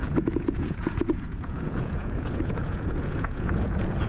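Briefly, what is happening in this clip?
Wind buffeting the microphone of a camera riding on a mountain bike, over the rumble of knobby tyres rolling on a dirt forest singletrack. Frequent small clicks and rattles come from the bike jolting over roots and stones.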